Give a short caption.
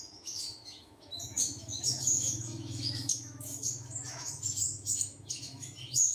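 Sunbird singing a quick, continuous run of high-pitched chirps and short twittering slides.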